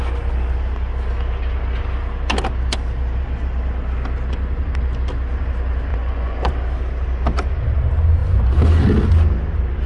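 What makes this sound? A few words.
trunk panel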